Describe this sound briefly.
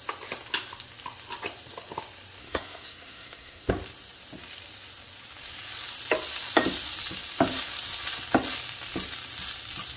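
Wooden spatula stirring and scraping bell peppers, onion and green chillies in a hot, oiled non-stick frying pan, with irregular knocks of the wood against the pan.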